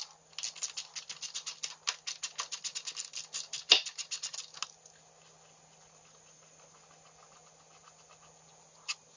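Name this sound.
ratchet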